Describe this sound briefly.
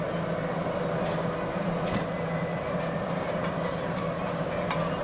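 Street-stall ambience: a steady low mechanical hum.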